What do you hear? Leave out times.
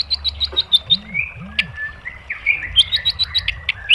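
White-rumped shama (murai batu) singing in long rapid-fire runs of quick repeated notes, the 'tembakan' phrases, with short pauses between them.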